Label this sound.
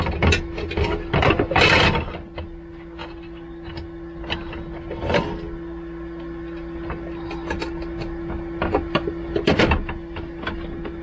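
cookware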